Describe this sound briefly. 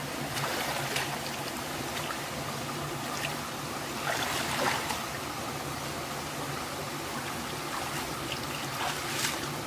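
Shallow rocky stream trickling steadily over stones, with a few short splashes of water as a person wades and moves in it.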